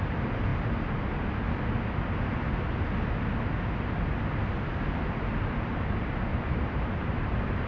Mannesmannufer, Düsseldorf, Deutschland - Düsseldorf, KIT, exhibition hall, center
Inside the KIT exhibition hall in the center. The sound of the traffic underneath the long reverbing hall.
This recording is part of the intermedia sound art exhibition project - sonic states
soundmap nrw - sonic states, social ambiences, art places and topographic field recordings
Düsseldorf, Germany